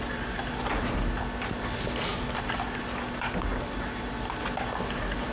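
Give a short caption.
Handling noise from a plastic Cheerson CX-20 quadcopter being turned over in the hands: scattered light clicks, taps and soft knocks, over a faint steady hum. Its motors are not running.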